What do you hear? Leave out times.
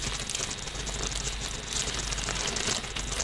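Newspaper rustling and crinkling as it is folded and pressed flat by hand, with irregular crackles throughout.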